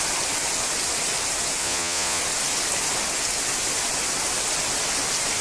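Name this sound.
rain and birds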